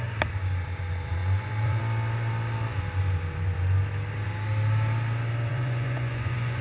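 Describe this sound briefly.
Snowmobile engine under way.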